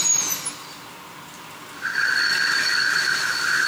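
A faint, slow deep breath: an inhale that ends about half a second in, a pause, then a long, steady exhale starting about two seconds in.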